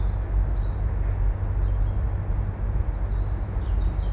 Safe in this enclave, the weight and wash of movement presses in. Resting above this mass, the passing clatter of a wheelbarrow, the chatter of magpies and the encircling rustle of wildlife growing familiar with my presence.